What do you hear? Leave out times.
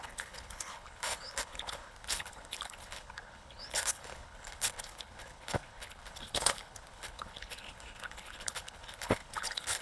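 Shallow muddy water splashing and trickling in short, scattered bursts as fish are grabbed by hand and flap in a drying pool.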